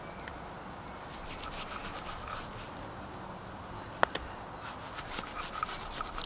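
A knife blade cutting and scraping through a fleshy bracket fungus on a log: faint, repeated scratchy strokes, with one sharp click about four seconds in.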